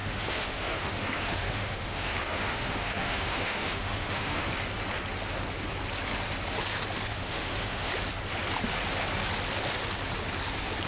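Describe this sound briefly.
Choppy sea water washing and splashing around a small boat in a tide rip where two tidal currents collide, with wind on the microphone: a steady hiss with a low hum underneath.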